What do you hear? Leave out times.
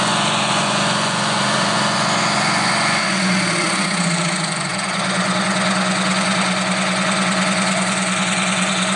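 Detroit Diesel 6V92 two-stroke V6 diesel in a Flxible Metro transit bus, revved and held at raised engine speed.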